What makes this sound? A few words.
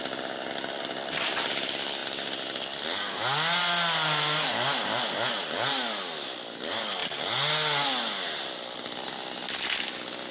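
chainsaw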